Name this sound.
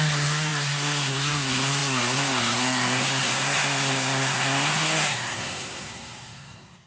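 tractor engine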